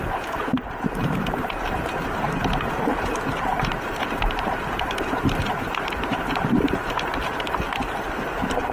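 Underwater sound picked up by a waterproof compact camera while free diving on a reef: a steady muffled wash of water, crackling with many short sharp clicks, and a single loud knock about half a second in.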